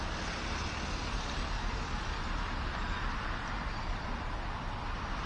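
Steady outdoor city ambience: a low rumble of distant road traffic with some wind on the microphone, with no distinct events.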